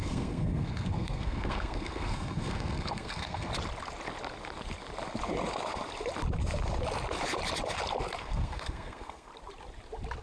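Wind gusting over the microphone in uneven swells, with scattered small clicks and rustles from handling a landing net at the water's edge.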